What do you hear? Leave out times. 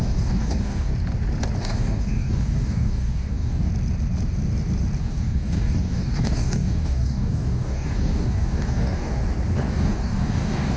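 DN iceboat's steel runners rumbling over lake ice at speed: a loud, steady low roar with scattered clicks and ticks, mixed with wind buffeting the microphone.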